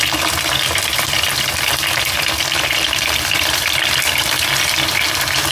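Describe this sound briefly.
Breaded chicken nuggets sizzling and crackling as they shallow-fry in oil in a nonstick frying pan, stirred and turned with a wooden spoon and a spatula.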